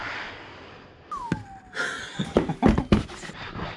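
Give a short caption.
A hand rubbing and patting across the Yamaha Kodiak ATV's plastic front body panel.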